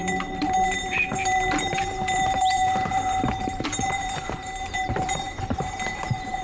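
Pack mules' hooves clopping on stone trail steps, an irregular run of sharp knocks, with a steady high-pitched tone behind them.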